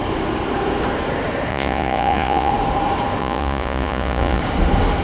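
Running sound inside a Sotetsu 10000 series electric train car: a steady whine from the Mitsubishi IGBT-VVVF inverter and traction motors over the rumble of wheels on rail. A few heavier low thumps come near the end.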